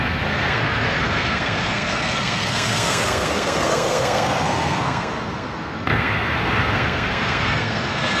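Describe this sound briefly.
Jet airliners on low final approach passing close overhead one after another: steady jet engine noise with a whine that falls in pitch as each one goes by, several times over.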